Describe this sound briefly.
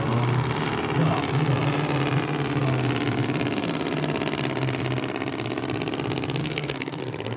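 Combustion engine and propeller of a radio-controlled scale Fokker D.V biplane running at flying power as the model takes off and flies overhead.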